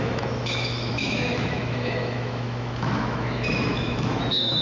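Sneakers squeaking on a hardwood basketball court, short high squeaks several times and the loudest near the end, over a steady low hum in the large hall.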